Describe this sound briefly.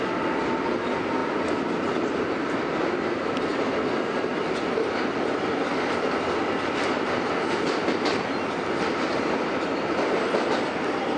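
R142A subway car heard from inside, running at speed through a tunnel: a steady rumble of wheels on rail, with a few sharp clacks over rail joints.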